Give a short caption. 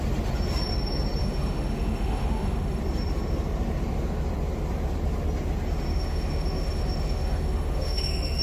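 A passenger train hauled by a G8 diesel locomotive: first a steady low diesel drone with faint high squeals as the coaches roll into the station.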